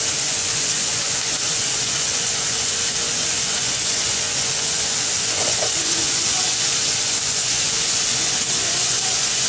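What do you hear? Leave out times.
Chopped onions sizzling in hot oil in a nonstick pan: a steady frying hiss.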